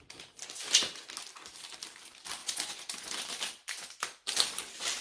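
Clear plastic packaging sleeve crinkling and rustling as it is handled, with a few sharper crackles about a second in and again near the end.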